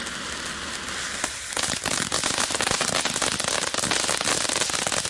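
Small Category 1 (F1) firework fountain spraying sparks with a steady hiss, then, about one and a half seconds in, breaking into dense, rapid crackling.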